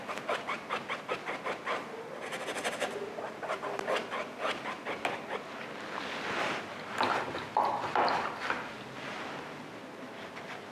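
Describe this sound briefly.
Paintbrush scrubbing acrylic paint into canvas in quick, short back-and-forth strokes.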